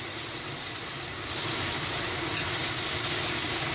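Salmon fillet sizzling in a hot nonstick frying pan, a steady frying hiss that grows louder about one and a half seconds in.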